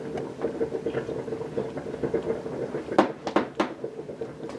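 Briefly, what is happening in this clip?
Domestic cat purring steadily and continuously.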